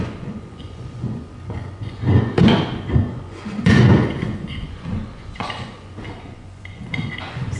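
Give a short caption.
Walking stick and roofing slate clattering, knocking and scraping against each other and the wooden floor as the slate is worked onto the stick's tip.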